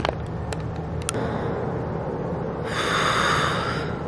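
A woman crying without words: a few small wet clicks of sniffling and lips, then a long, noisy sniff through the nose starting about three seconds in.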